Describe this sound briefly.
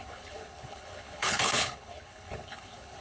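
Kitchen handling sounds while cooking.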